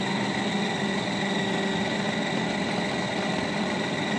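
Preethi Zodiac mixer grinder motor running at a steady pitch with its food-processor bowl, kneading chapati dough.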